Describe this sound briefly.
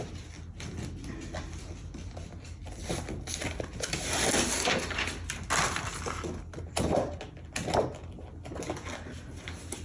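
Paper rustling from peel-and-stick puzzle saver sheets being handled and their backing peeled, with hands pressing the adhesive sheet onto the back of a jigsaw puzzle. Scattered rustles and light taps.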